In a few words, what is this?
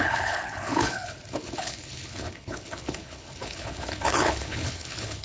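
rooster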